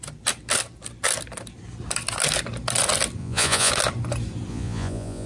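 Parchment paper crinkling and rustling, with light clicks, as small whole fish are laid into a paper-lined air fryer basket with metal chopsticks. About four seconds in, a faint steady hiss of a pot of anchovy broth boiling takes over.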